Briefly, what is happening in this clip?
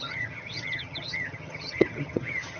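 A brood of mallard ducklings peeping: many short, high peeps repeating and overlapping, faint, over a steady low hum.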